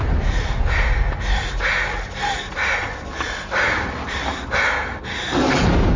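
Ragged, frightened breathing: short gasping breaths about two a second, over a steady low rumble that swells loudly about five and a half seconds in.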